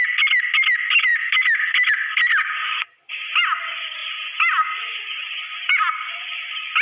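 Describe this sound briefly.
Female grey francolin calls: rapidly repeated high notes in a loud, hissy recording. The calling stops abruptly several times.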